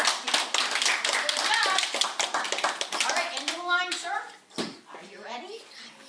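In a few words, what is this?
clapping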